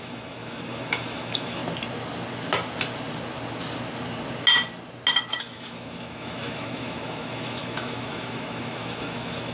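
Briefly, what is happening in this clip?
A metal spoon clinking against a ceramic bowl and plate: a few sharp taps.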